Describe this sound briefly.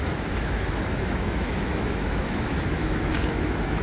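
A steady low rumble of distant background noise.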